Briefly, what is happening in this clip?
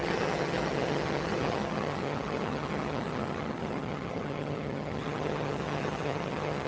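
Small sea waves breaking and washing up on a sandy shore.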